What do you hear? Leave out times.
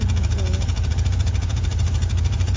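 Engine idling steadily: a loud, even low hum with fast regular pulsing.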